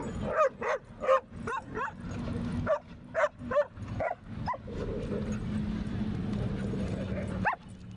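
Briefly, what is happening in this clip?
Dogs barking and yipping in rough play.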